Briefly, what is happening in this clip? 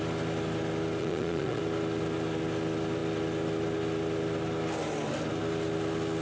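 DK2 Power OPC506 wood chipper's Kohler engine running at full throttle, its pitch sagging briefly several times as branches are fed in and chipped, with crackling of wood in the drum. The chipper is slow to take the branches, far from chipping as fast as it can be fed.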